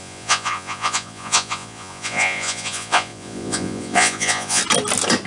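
Hand ratchet clicking and small metal clinks as a stud-setting tool is worked on a scooter crankcase stud. The clicks come a few at a time at first, then a denser run about four seconds in as the ratchet is worked.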